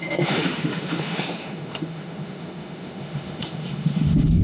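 Fishing reel during a cast: a click, then about a second of whirring falling in pitch as the spool pays out line. A sharp click follows about three and a half seconds in, then faint quick ticks. A loud low rumble rises near the end.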